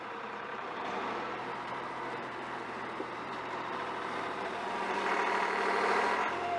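Compact tractor's engine running as its front loader works dirt, growing louder about two-thirds of the way through. A brief high whine comes near the end.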